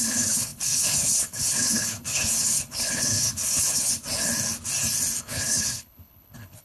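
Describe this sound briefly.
Knife blade stroked back and forth on a wet Shapton Kuromaku 1000-grit ceramic whetstone.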